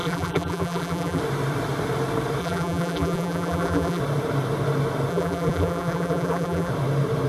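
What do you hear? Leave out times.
Electric kettle heating freshly added cold water just after being switched on.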